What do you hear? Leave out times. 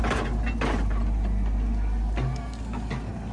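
Tracked JCB excavator's diesel engine running steadily, with irregular knocks, cracks and scrapes as the machine works through mud and the branches of a beaver dam.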